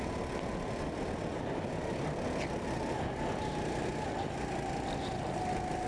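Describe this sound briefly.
Racing go-kart engine heard from the driver's seat, running hard and loud, its pitch rising and falling slowly as it revs up and eases off through the lap.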